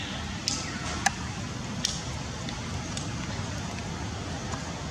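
Steady outdoor background noise with a few sharp clicks, and a short high squeal falling in pitch right at the start.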